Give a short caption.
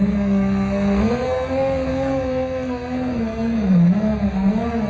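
A pulling tractor's engine running hard as it drags a weight-transfer sled down the track.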